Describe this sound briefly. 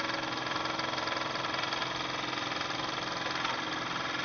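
Wilesco D4/D5 toy live steam engine running steadily at speed, its small cylinder and flywheel making an even mechanical whirr.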